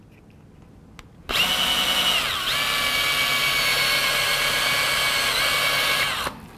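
Cordless drill spinning a 3/8-inch bit inside a rubber antenna grommet to ream its hole wider. The drill starts about one and a half seconds in, runs with a steady whine that dips in speed once and picks back up, and winds down near the end.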